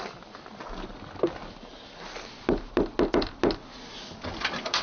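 Knocking on a house door: a quick run of about five sharp knocks about three seconds in, with lighter clicks near the end.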